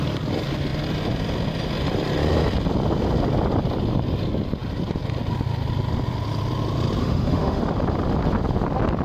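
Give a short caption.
Yamaha Sniper 155 motorcycle's single-cylinder four-stroke engine running on the move. It swells and rises in pitch as the bike accelerates several times.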